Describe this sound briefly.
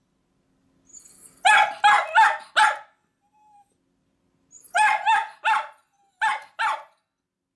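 Miniature dachshund barking at a closed door in three volleys of quick, high barks with short pauses between them: demand barking, wanting to be taken along.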